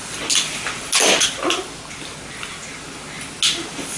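Makeup brushes being handled: a few brief clicks and rustles, the loudest a little over a second in and another near the end.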